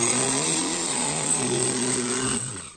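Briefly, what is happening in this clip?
Drag-racing vehicle engines at full throttle.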